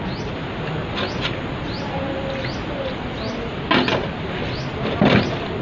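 Two sharp knocks of a small steel bowl against a steel thali, about three and a half and about five seconds in, as dal is poured onto rice. Behind them a high, short chirp repeats about twice a second.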